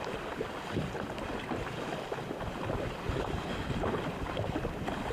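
Two paddlers in a K2 racing kayak driving their blades into the water stroke after stroke, with repeated splashes over a steady rush of water along the hull.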